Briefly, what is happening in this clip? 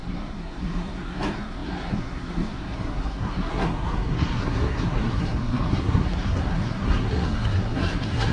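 Düwag GT8S articulated tram heard from inside the passenger saloon while under way: a steady low rumble from the motors and running gear, with occasional clacks from the wheels on the track.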